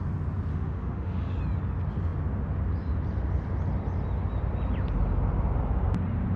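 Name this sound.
gull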